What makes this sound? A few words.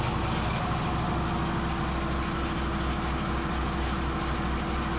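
air compressor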